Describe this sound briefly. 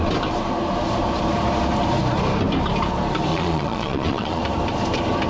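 Gas wok burner running steadily at high flame.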